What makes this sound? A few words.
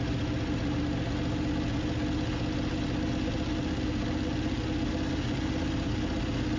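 car engine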